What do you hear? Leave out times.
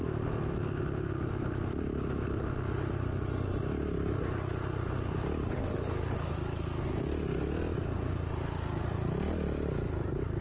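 Dirt bike engine running continuously as it is ridden, its revs rising and falling.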